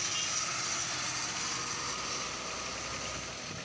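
Diesel tractor engine running steadily under load with tyre and road noise, as a tractor hauling a heavily loaded sugarcane trolley moves along close by.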